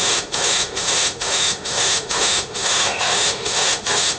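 Airbrush spraying paint in short repeated bursts of hiss, about two or three a second, as a spinnerbait head is given light passes of yellow.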